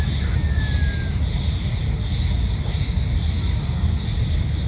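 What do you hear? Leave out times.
Evening outdoor ambience: insects trilling steadily and high, over a low steady rumble, with a few short bird chirps now and then.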